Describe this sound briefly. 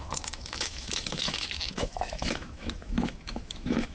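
Close-miked ASMR eating: a person biting into and chewing crunchy food in uneven bursts of crunches.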